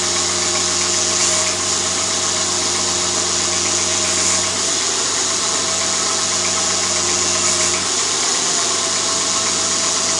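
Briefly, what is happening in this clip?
2002 Honda Odyssey's V6 engine just after starting.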